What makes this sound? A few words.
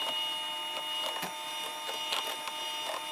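hand mixer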